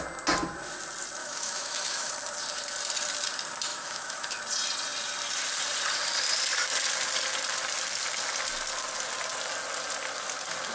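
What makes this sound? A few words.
frying egg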